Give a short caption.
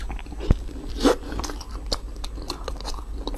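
Close-miked mouth sounds of biting and chewing a soft cream-filled mochi cake: a dense, irregular run of small wet clicks and smacks, over a steady low hum.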